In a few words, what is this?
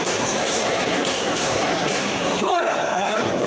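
table tennis ball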